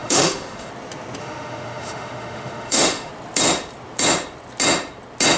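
Hand hammer striking a punch held on a red-hot steel bar on an anvil, punching a hole through the hot bar: one blow, then after a pause five blows about two-thirds of a second apart, each with a short metallic ring.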